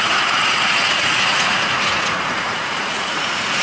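Road traffic passing close by at a busy intersection: a steady rush of car tyres and engines that eases off slightly toward the end.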